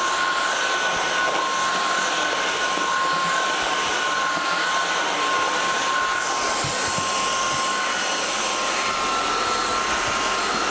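INSE S610 cordless stick vacuum running steadily with its roller brush floor head on carpet: a constant high motor whine over rushing airflow.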